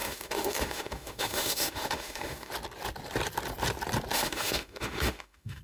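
Cardboard packaging of a Pokémon trading card collection box being torn open and handled: tearing and crinkling, broken by several sharp snaps and clicks, the loudest about half a second in.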